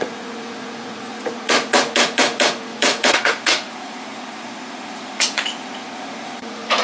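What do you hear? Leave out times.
Hammer blows on a hardwood bed frame being fitted together.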